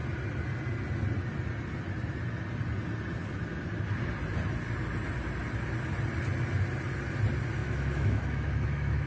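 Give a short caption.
Scania K380's rear-mounted DC12 inline-six diesel running in a steady drone.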